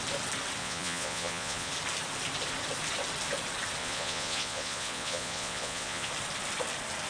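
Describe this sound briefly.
Steady rain falling on wet ground and pavement, a dense, even hiss with no thunder.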